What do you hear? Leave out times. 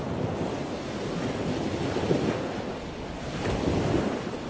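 Ocean surf breaking on a beach.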